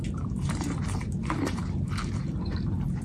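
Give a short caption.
A person biting kernels off corn on the cob and chewing: a run of short, faint, irregular crunches and mouth clicks.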